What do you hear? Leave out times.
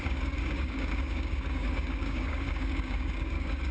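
Open-frame ultralight aircraft in flight: a loud, steady, unchanging drone with wind rushing over the airframe and camera.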